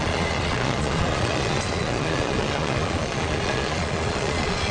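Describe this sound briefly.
Intermodal freight cars loaded with trailers and double-stacked containers rolling past close by: a steady loud rumble and clatter of steel wheels on the rails.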